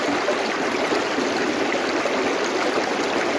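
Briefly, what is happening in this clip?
A brook flowing: a steady, even rush of running water.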